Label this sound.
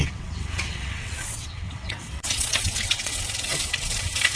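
cow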